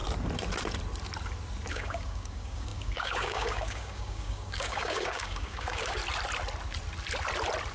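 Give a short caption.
Shallow stream water sloshing, trickling and splashing in several spells as hands rummage through the muddy bottom feeling for freshwater mussels.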